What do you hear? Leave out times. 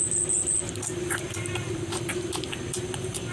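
An insect trilling in a high, steady buzz that pulses rapidly, in three long spells with short breaks between.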